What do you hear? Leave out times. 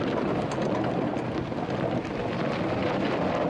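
EZ GO 36-volt electric golf cart driving over gravel: steady wind noise on the microphone, with the tyres crunching and small clicks and rattles throughout.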